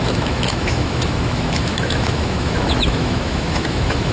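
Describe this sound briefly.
American goldfinches feeding at a clear plastic seed feeder: scattered light taps and clicks of beaks, feet and seed on the feeder.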